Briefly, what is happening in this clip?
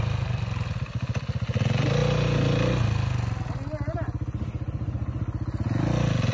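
Off-road motorcycle engines revving up and down repeatedly as the bikes are worked slowly through deep mud.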